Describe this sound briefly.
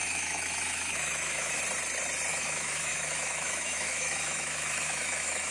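Truck-mounted borewell drilling rig running steadily under load, its engine and air compressor driving the drill and blowing rock cuttings up out of the bore.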